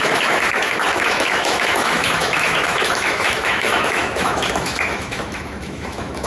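Audience applause: many hands clapping, starting loud and dying away over about six seconds.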